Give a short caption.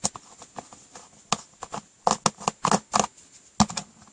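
Scattered small clicks, taps and scrapes of handling: a screwdriver turning out the small screw of a clamp meter's plastic battery cover, the tool and screw set down on the bench, and the cover lifted off.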